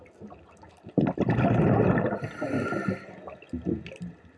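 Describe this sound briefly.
Scuba regulator breathing underwater.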